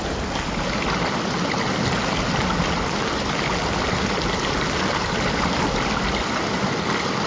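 Shallow river water running over stones: a steady, gentle stream sound.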